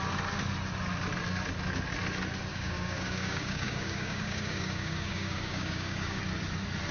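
Off-road 4x4's engine running steadily at low revs as the vehicle crawls up a steep muddy trail.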